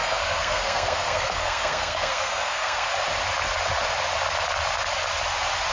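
River water rushing over rocks in shallow rapids: a steady, even rush.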